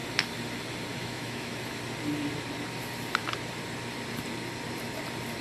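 Steady low hum of a machine running in the background, with a few light clicks of metal compressor parts being handled: one about half a second in and two close together about three and a half seconds in.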